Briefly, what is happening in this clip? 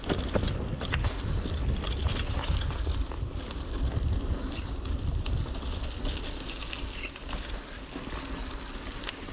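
A mountain bike riding fast down a dirt and rock forest trail: tyres rolling over dirt and stones, with many small knocks and rattles from the bike over bumps. Heavy wind rumble on the rider-mounted camera's microphone.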